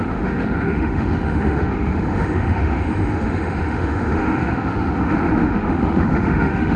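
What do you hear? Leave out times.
Freight train cars rolling past at speed.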